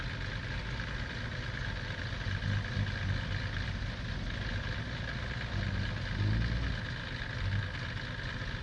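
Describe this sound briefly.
Diesel engines of a stuck six-wheel dump truck and a Kubota farm tractor running at idle.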